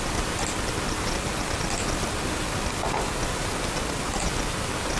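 Computer mouse clicks: about four short, single clicks roughly a second apart, the loudest about three seconds in, over a steady microphone hiss.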